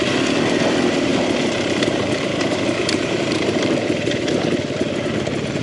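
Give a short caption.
2022 Beta Xtrainer two-stroke dirt bike engine running under constantly changing throttle on rough singletrack, with the revs rising and falling. Late on.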